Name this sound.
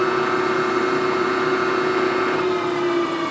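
lathe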